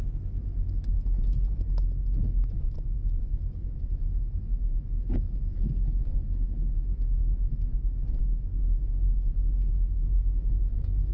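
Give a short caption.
Car driving along a street, heard from inside the cabin.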